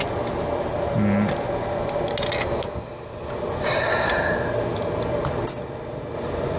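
Small metal clicks and rattles of an Allen wrench being worked into the screw of a Master Lock padlock, over a steady hum.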